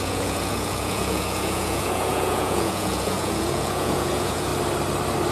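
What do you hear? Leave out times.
Tractor engine sound running steadily.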